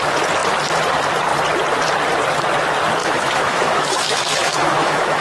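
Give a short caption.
Shallow rocky stream flowing steadily.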